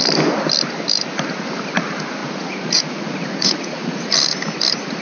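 Drag of a Penn Spinfisher spinning reel buzzing in short, irregular high-pitched bursts, about eight in all, as a hooked redfish pulls line off against it, with a couple of sharp clicks from handling the rod and reel.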